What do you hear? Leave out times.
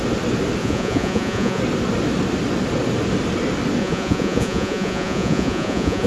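Steady running noise of a moving Gyeongui-Jungang line electric commuter train, heard from inside the carriage: a continuous low rumble with no pauses or distinct events.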